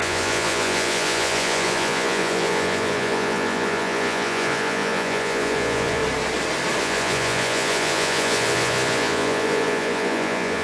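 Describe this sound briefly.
Electric carpet scrubbing machine running steadily, its motor humming while the rotating brushes churn through shampoo foam on a wet rug.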